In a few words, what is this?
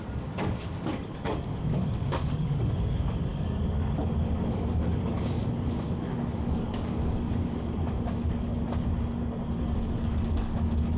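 tram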